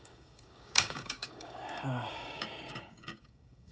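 Small metal hand tools handled on a workbench: one sharp click about a second in, then a few lighter clicks and rattles, and a soft rustle of handling.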